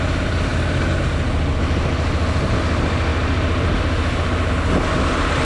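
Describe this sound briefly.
Honda NC750X's parallel-twin engine running at a steady cruise, a constant low drone mixed with wind rush and tyre noise on a wet road.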